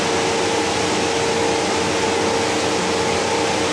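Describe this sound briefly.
Washing tank of a waste-plastic recycling line running: its water mill churning water and plastic flakes, with a steady motor hum underneath, loud and continuous.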